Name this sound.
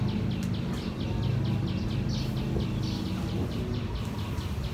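bird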